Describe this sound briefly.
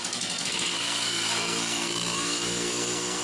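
A motor vehicle's engine passing by.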